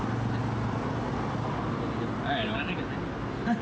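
Steady city street traffic noise with a low hum. A voice speaks briefly about two and a half seconds in and again near the end.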